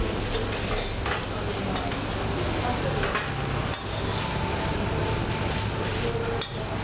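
Tofu blocks sizzling on a flat-top griddle, with a metal spatula scraping and tapping on the griddle a few times.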